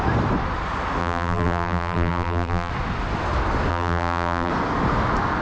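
Steady road traffic: a continuous wash of car engines and tyre noise with no single vehicle standing out.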